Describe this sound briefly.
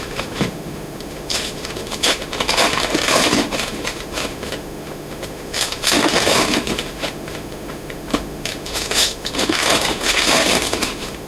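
Foil trading-card pack wrappers being torn open and crinkled by hand.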